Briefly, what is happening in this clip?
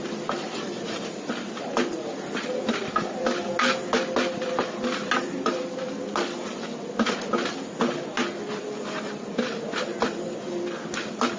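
Wooden spatula knocking and scraping against a wide metal pan while stirring mango pickle.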